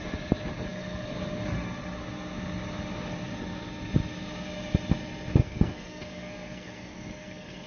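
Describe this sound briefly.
Small DC gear motor driving a ball screw, running with a steady whine as the nut carriage travels along the screw to tip a model dump truck bed.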